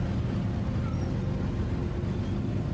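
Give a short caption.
Tuk tuk engine running steadily, heard from the open passenger cab, with the surrounding traffic of motorbikes and other tuk tuks.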